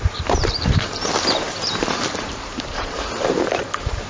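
Footsteps of a person walking down a grassy slope through brush, heaviest in the first second and lighter afterwards, with a few faint high chirps in the first half.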